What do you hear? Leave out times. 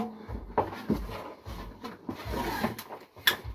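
Cardboard shipping box being handled by hand, its flaps folded and pressed down, giving irregular knocks, taps and rustles of cardboard.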